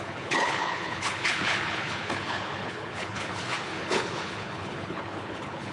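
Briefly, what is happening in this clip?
Tennis ball struck by rackets and bouncing on a clay court during a rally.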